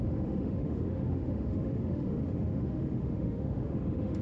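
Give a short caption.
Airliner cabin noise heard from a window seat over the wing: a steady, dense low rumble of jet engines and airflow during the landing approach with flaps extended.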